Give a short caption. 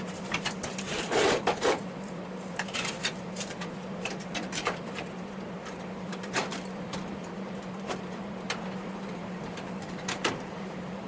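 Rusty steel mower deck of an Eaton Viking mini lawn tractor being shifted and set down over a template on a concrete floor.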